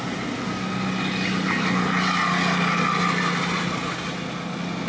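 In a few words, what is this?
vehicle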